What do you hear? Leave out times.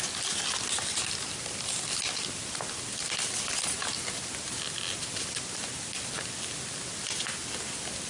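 A sheet of paper being folded and creased by hand.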